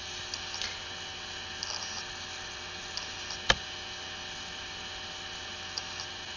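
Steady low electrical mains hum, with one sharp click of a computer mouse a little over halfway in and a couple of faint ticks.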